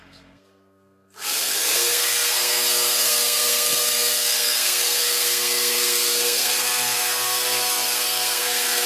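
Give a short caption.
Handheld electric drill boring a hole into the wall.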